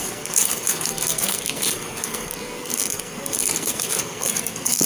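Aluminium foil crinkling and crackling in irregular bunches as a foil parcel is pulled open by hand.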